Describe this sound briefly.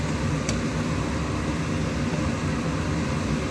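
A steady, loud, low mechanical drone, with mushrooms and chicken frying in a pan as they are stirred with a metal spoon and a wooden spatula.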